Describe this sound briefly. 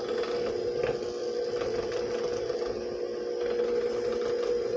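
Electric hand mixer running steadily with an even motor hum, its beaters whipping powdered sugar into cream cheese and butter frosting in a glass bowl.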